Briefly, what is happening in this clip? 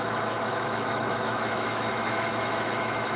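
HO scale model freight train rolling slowly as a string of cars is pulled out of a yard track, with a steady mechanical drone throughout.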